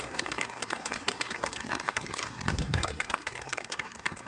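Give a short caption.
A small crowd applauding.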